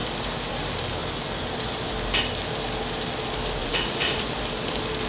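Steam hissing steadily from the nozzles of a spinning tin-can aeolipile as the water inside boils, with a few faint pops about two and four seconds in.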